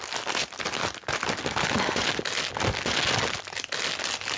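Shiny gift-wrapping paper crinkling and rustling in a person's hands as a present is unwrapped, with dense irregular crackling.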